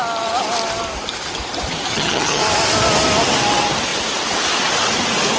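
Small waves washing onto a sandy shore, with wind buffeting the microphone. Drawn-out voice sounds come near the start and again about two and a half seconds in.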